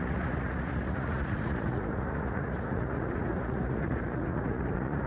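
Steady wind rushing over the microphone of a moving vehicle, with a constant low road rumble underneath.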